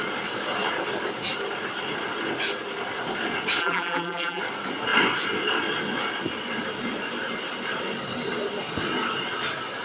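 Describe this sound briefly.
Automatic bottle filling machine running: a steady mechanical hum from the conveyor and drive.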